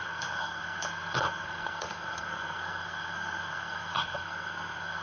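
Computer mouse clicks: a double click about one and a half seconds in, single clicks at about two and about four seconds, and a few fainter clicks in between, over a faint steady hum.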